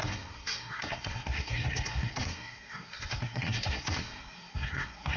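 Typing on a computer keyboard: quick runs of key clicks with a couple of short pauses.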